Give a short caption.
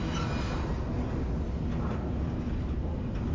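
Freight train in motion: a loud, steady rumble with a constant low hum running through it.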